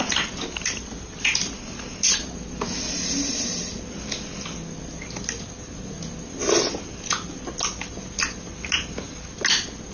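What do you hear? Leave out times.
Close-up eating sounds of green mussels: wet sucking as the meat is drawn from the shells, chewing, and small scattered clicks of the shells being handled.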